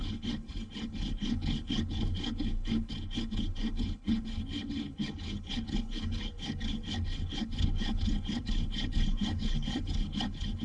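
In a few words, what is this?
bow saw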